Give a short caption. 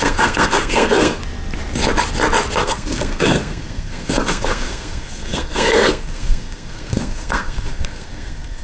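Kitchen knife slicing hearts of palm into rounds on a wooden cutting board: a run of irregular cuts and taps of the blade on the board.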